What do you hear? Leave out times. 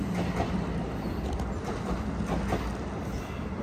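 New Jersey Transit train of double-deck coaches, hauled by an electric locomotive, rolling past along the platform. A steady rumble of steel wheels on rail with scattered clicks.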